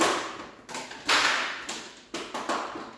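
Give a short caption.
Swisstrax interlocking polypropylene garage floor tiles being snapped together and set down on concrete.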